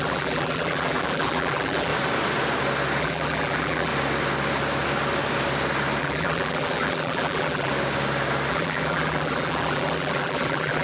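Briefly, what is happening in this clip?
De Havilland Chipmunk's four-cylinder Gipsy Major engine and propeller running steadily at cruise, heard from inside the cockpit with a constant rush of airflow.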